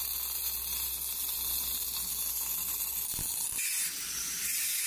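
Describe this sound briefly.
Steady hiss of an automatic orbital welding torch laying a weld on a steel pipe.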